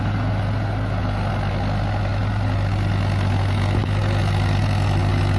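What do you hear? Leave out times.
Mahindra Yuvo 574 DI 4x4 tractor's diesel engine running steadily under load as it pulls a cultivator through deep paddy-field mud.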